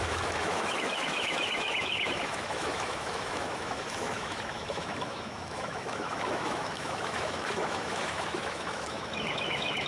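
Steady wash of lake water, with a small bird's rapid chittering call twice: about half a second in and again near the end.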